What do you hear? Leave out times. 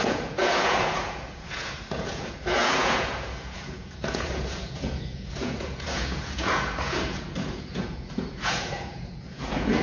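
Steel trowel scraping through and spreading a bed of semi-dry cement mortar on a concrete floor, in a run of irregular scraping strokes.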